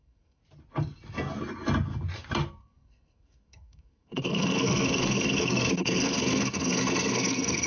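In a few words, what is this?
hacksaw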